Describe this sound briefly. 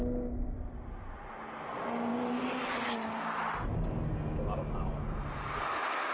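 2009 Corvette ZR1's supercharged 6.2-litre V8 accelerating hard through the gears. The engine note climbs and drops back at each shift, with surges of rushing noise, and the valved exhaust opens above 3,000 rpm.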